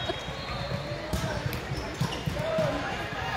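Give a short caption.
Echoing gym sound of a volleyball match: sneakers squeaking on the hardwood court, balls thudding and bouncing, and players and spectators calling out indistinctly.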